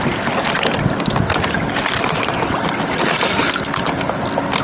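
Lake water lapping and slapping against the hull of a small fishing boat, with wind noise and irregular sharp clicks and knocks.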